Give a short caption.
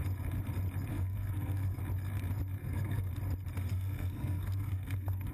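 Steady, loud low rumble of a bicycle rolling over wet pavement, the road vibration and wind picked up by a camera clamped to the bike's seat post. It holds an even drone throughout, with no distinct events.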